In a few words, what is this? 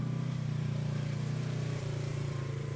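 vehicle engine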